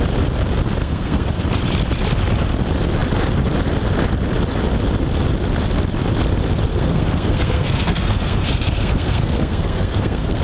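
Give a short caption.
Steady wind rush buffeting the camera microphone, with road noise underneath, from a Yamaha FJR1300AE touring motorcycle cruising at motorway speed.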